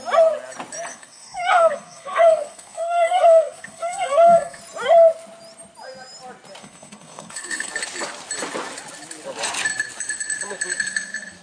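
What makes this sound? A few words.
dog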